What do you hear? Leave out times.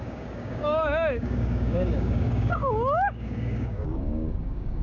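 Royal Enfield Himalayan's single-cylinder engine running under way.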